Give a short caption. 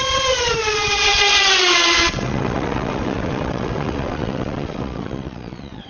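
Twin electric ducted fans of an E-flite F-15 model jet running at full power with a high, steady whine.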